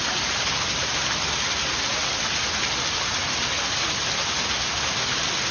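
Fountain water jet from a wall spout splashing steadily into a shallow stone basin: a continuous, even splashing hiss.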